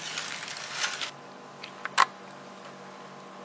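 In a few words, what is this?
aluminium foil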